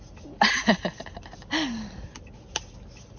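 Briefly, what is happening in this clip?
Basset hound licking whipped cream out of a paper cup: irregular wet licking clicks and smacks.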